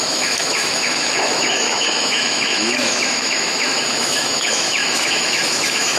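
Insects droning steadily in the forest, a high even buzz, with a quick series of short chirps about three a second that fades out a little after halfway.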